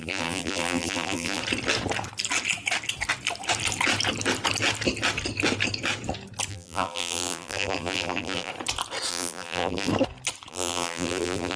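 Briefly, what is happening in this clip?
Close-miked eating of spicy chicken kalguksu: wet slurping of noodles in broth and chewing, with several louder slurps spread through.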